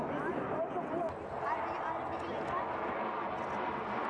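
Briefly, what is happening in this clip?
Jet engines of the Black Eagles' formation of KAI T-50B Golden Eagle jets, a steady loud roar passing overhead.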